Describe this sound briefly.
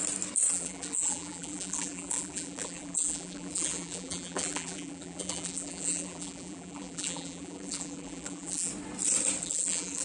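Close-up eating sounds of a jumbo prawn: irregular sharp clicks and crackles as its shell and legs are broken apart and chewed, with a few louder cracks.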